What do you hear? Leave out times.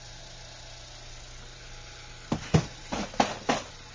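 Steady low hum of an idling vehicle engine.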